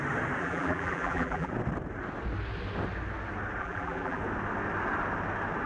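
A helicopter's rotor and engine noise as it passes overhead and moves away, with wind buffeting the microphone.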